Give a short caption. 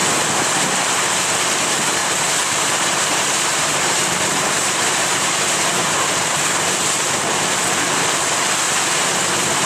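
Steady wind and water noise on a boat on open water, with a faint low hum underneath.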